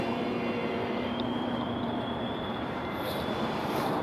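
Steady city street background: a hum of distant traffic, with a faint low hum that fades out a little over a second in.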